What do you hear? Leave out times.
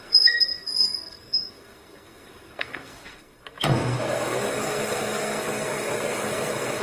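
Sedgwick planer-thicknesser running with a steady hum.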